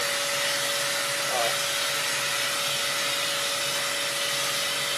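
Electric hair clippers with a vacuum hose attached, running: a steady suction rush with a constant hum, drawing away the cut hair.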